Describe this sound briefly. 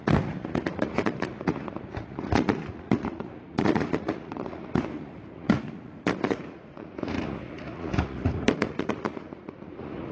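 Aerial fireworks display, shells bursting overhead one after another.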